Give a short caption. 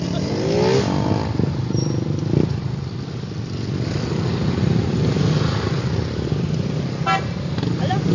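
A group of scooters and small motorcycles riding past at low speed, engines running steadily.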